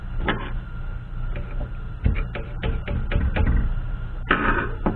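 Clicks and metallic clatter of hand tools being picked up and set down on a workbench and of the drill press motor's stepped pulley being handled: one click about half a second in, a run of quick clicks a little past halfway, and a louder clatter near the end.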